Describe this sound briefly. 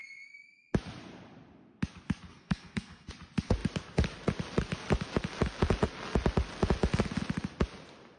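Consumer fireworks going off.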